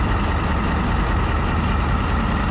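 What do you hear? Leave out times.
MTU Friedrichshafen 20V4000 twenty-cylinder diesel prime mover of a CRRC SDA1 locomotive running steadily, heard close up inside the engine compartment as a loud, even drone with a deep low hum.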